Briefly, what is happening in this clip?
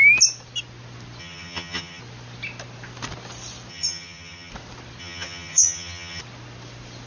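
Green-winged saltator (trinca-ferro) singing.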